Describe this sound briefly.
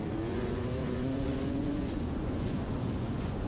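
Dirt bike engine heard from on board, revving up and down through the gears as it is ridden hard along a dirt race track.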